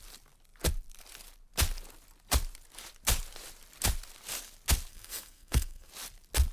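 Footsteps walking through snow at a steady pace, about ten steps, each a sudden crunch that fades before the next.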